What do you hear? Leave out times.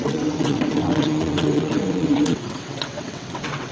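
Eating by hand: fingers working rice and stir-fried water spinach on a glass plate, with chewing and mouth sounds as small scattered clicks.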